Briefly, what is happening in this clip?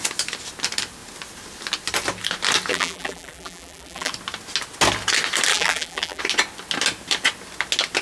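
Packaging being opened and handled: irregular crinkling and rustling of plastic wrap, with scattered clicks and taps of box parts and contents.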